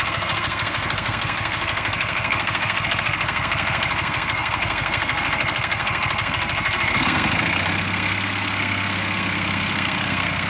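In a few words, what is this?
tractor engine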